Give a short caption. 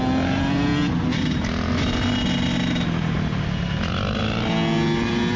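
Dirt bike engines revving through wheelies.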